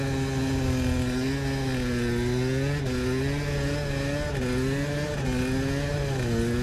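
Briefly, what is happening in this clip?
Dirt bike engine under hard throttle while riding on ice, its revs climbing and falling over and over with throttle and gear changes, with a few deeper drops in pitch along the way.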